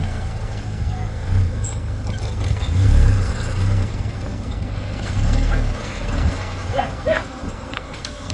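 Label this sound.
car engine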